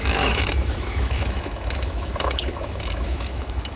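Low wind rumble on the microphone with irregular scattered clicks and a brief rustle near the start, from a camera carried along a path.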